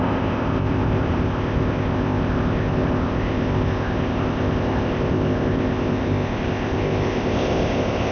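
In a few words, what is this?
train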